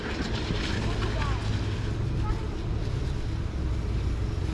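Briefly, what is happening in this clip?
Outdoor ambience.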